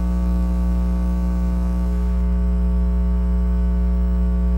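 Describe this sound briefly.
Steady low electrical hum with a ladder of overtones.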